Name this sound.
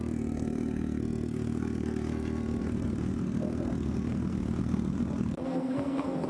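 car engine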